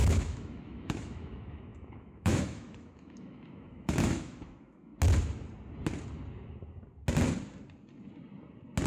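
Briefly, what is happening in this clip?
Aerial fireworks shells bursting in a steady barrage.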